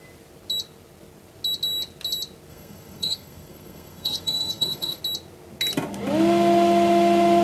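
Microwave-grill oven control panel beeping as keys are pressed and the scroll ring is turned to grill: a dozen or so short high beeps, some single and some in quick runs. About five and a half seconds in, a click and the oven starts running with a steady hum.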